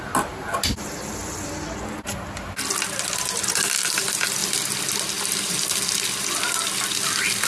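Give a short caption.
Sliced onions sizzling as they fry in oil in a kadai, stirred and lifted with a slotted spatula that scrapes and knocks against the pan.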